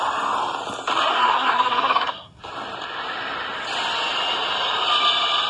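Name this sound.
monster roar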